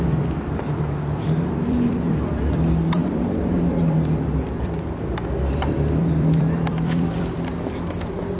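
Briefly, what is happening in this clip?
Road traffic running past as a steady low rumble, with a few faint clicks scattered through it.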